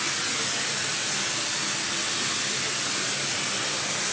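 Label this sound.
hiss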